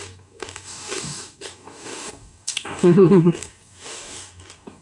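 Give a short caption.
Raw celery stalk being bitten and chewed: a run of crisp, wet crunches.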